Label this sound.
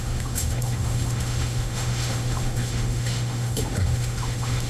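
scissors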